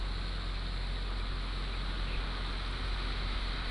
厚石群礁, Liuqiu Township - On the coast
Traffic Sound, On the coast, Sound of the waves, Birds singing
Pingtung County, Taiwan, 2 November 2014